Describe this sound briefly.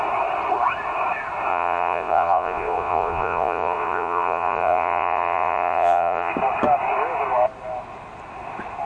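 Elecraft KX2 transceiver's speaker playing distant single-sideband voices from the 20-metre band, thin and narrow-sounding over steady hiss.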